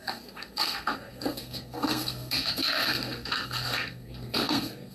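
Close rustling and clattering handling noise with a string of knocks and clicks, the sharpest knock just before the end.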